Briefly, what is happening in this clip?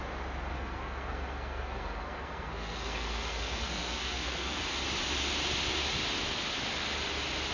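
A diesel train's low, steady engine rumble as it moves away along the far line.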